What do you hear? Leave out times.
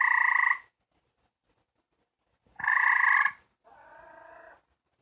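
Gray treefrogs giving their mating calls.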